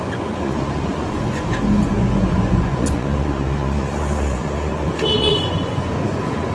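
Outdoor traffic noise: a motor vehicle rumbling past in the middle, and a short horn toot just before five seconds in. A few small clicks sit over it.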